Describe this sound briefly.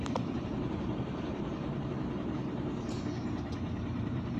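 Brastemp 12 kg top-loading washing machine in its spin cycle.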